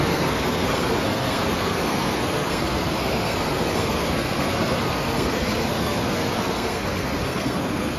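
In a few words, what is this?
waterfall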